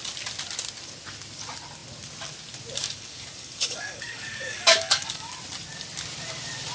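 A rooster crowing and chickens clucking, with the loudest call about four and a half seconds in.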